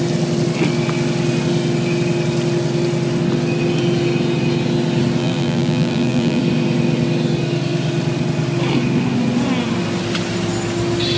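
A boat's engine running steadily, a constant low hum that holds the same pitch throughout.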